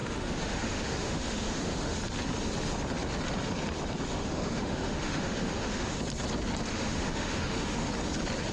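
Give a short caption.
Wind rushing over the microphone together with the rolling and rattling of a mountain bike ridden fast over a dirt trail.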